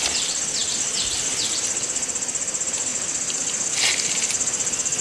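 Steady, high insect drone, a dense pulsing trill, with a few short falling chirps in the first two seconds and a brief crackle about four seconds in.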